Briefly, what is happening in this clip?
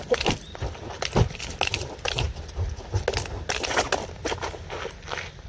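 A pair of chain-linked nunchaku being swung and twirled, their metal chains jangling and rattling in quick, irregular clicks.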